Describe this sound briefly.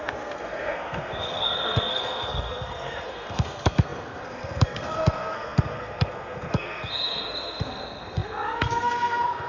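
Indoor volleyball rally on a sports court: sneakers squeaking on the floor in short high squeals, sharp knocks of the ball being hit, and players' voices calling in the background of a large hall.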